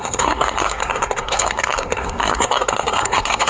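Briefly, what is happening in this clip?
Scissors cutting a thin disposable plastic cup, the plastic crinkling and crackling in the hands as a run of small irregular clicks.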